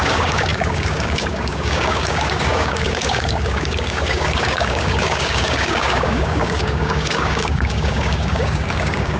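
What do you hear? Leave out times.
Lake water lapping and trickling at the shore, dotted with small ticks and splashes.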